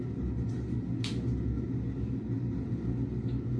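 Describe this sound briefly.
Small plastic clicks from a steroid inhaler being handled and its cap taken off.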